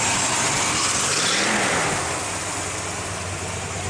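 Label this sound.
car engine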